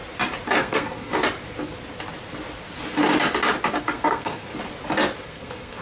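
Batteries being pushed into the battery compartment of a Sony CF-9000 portable cassette radio: scattered plastic clicks and knocks, with a quick cluster of them about three seconds in.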